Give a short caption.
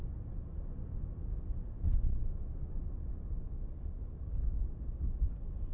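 Steady low rumble of road and engine noise from a car travelling at speed on a highway, heard from inside the cabin.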